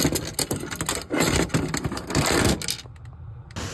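Quick clicks, knocks and rustling from hands and tools handling wiring at a furnace zone-control panel, stopping briefly about three seconds in.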